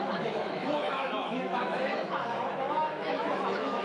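Overlapping chatter of several people talking at once, steady and without a pause.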